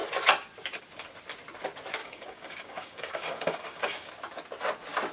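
Cardboard box being opened by hand and the clear plastic tray inside slid out: irregular rustling, scraping and small clicks.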